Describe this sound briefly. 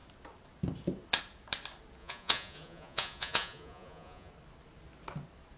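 Tegu magnetic wooden blocks clicking together and being pulled apart in the hands.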